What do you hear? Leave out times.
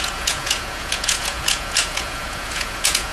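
3x3 Rubik's cube being turned in quick, irregular clicking snaps of its layers.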